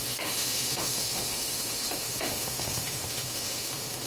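Salmon fillet sizzling steadily in hot butter and olive oil in an electric skillet, with three short sharp clicks of a spatula against the pan as the fillet is lifted and moved.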